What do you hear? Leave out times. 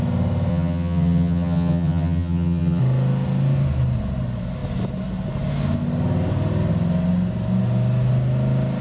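1958 Chevrolet Cameo pickup's engine heard from inside the cab, running steadily at idle.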